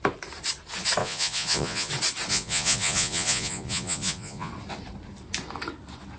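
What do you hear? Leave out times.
Hand-squeezed rubber air blower bulb puffing air at a painted paper page.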